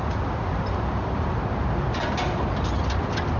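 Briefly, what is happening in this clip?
A Thomas 103 skid steer being hoisted on lifting chains: the chains clink and the machine's steel body knocks, over the steady low drone of an engine.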